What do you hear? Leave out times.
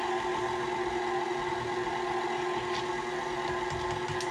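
KitchenAid Classic stand mixer running steadily, its flat beater turning through thick quick-bread batter in a steel bowl, with a few faint ticks.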